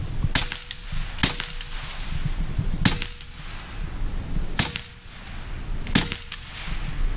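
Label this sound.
air rifle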